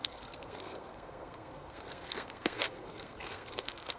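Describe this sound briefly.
Birch bark being pried and peeled from a fallen birch log with a knife: quiet crinkling and tearing with a handful of sharp cracks.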